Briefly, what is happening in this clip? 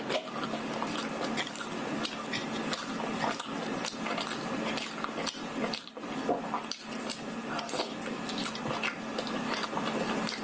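Close-miked chewing of sticky glutinous rice cake with red bean paste filling: steady wet mouth sounds with many small clicks, over a low steady hum.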